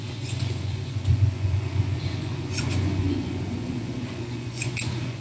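Scissors snipping through the curly hair of a lace front wig: a few faint, short, sharp cuts spread out, the loudest about two and a half seconds in and near the end.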